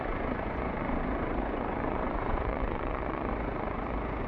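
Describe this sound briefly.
Police Airbus H145 helicopter flying overhead: a steady, continuous rotor and turbine drone.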